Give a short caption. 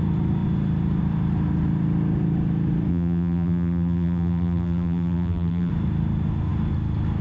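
Harley-Davidson V-Rod Muscle's V-twin engine running at a fairly steady speed through Vance & Hines slip-on exhausts with the catalytic converters deleted.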